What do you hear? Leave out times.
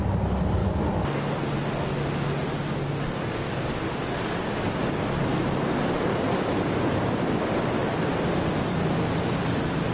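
Waves and wind noise with the steady low hum of large fishing boats' engines passing through choppy water.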